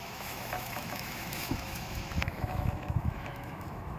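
Outdoor ambience with wind buffeting the microphone in irregular low rumbles, heaviest in the middle and later part, over a faint steady hum.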